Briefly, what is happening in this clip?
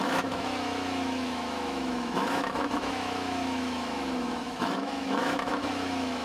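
Dodge Durango R/T's 5.7-litre Hemi V8 exhaust: the engine note climbs under acceleration.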